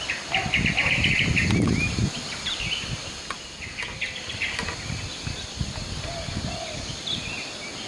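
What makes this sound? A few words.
rockfall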